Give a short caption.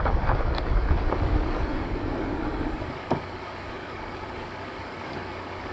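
Jeep Gladiator Rubicon tyres running on gravel as it approaches.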